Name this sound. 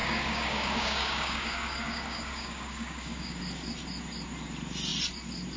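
background hum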